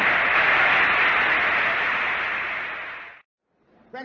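Audience applauding, an even clatter that fades and then cuts off suddenly about three and a half seconds in.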